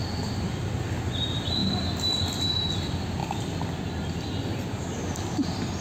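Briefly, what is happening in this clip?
Outdoor woodland ambience.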